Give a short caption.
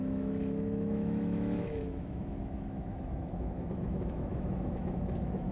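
Ford F-150 pickup's engine and exhaust burbling under acceleration, heard from inside the cab.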